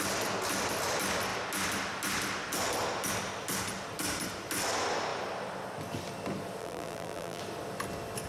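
Hand hammer striking a sheet-metal aircraft fuselage former held in a vise, knocking the flange over on its inner curve: about two blows a second, each with a short metallic ring. The hammering stops about four and a half seconds in, leaving a few faint clicks.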